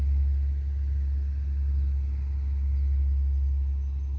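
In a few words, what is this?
train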